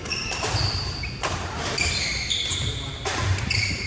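Badminton rally: athletic shoes squeak sharply and repeatedly on the hardwood gym floor as the players move, and rackets crack against the shuttlecock several times.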